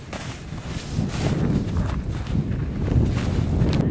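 Footsteps crunching in fresh snow, a few uneven steps in boots.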